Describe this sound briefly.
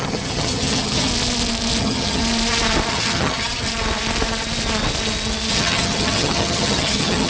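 3DR Solo quadcopter's motors and propellers humming steadily in flight, heard from the camera on board, with wind rushing over the microphone.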